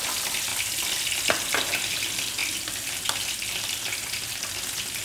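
Chopped onion sizzling and crackling in hot oil in a nonstick frying pan. A few sharp clicks of the spatula against the pan come through during the first half.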